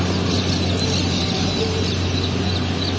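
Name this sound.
bird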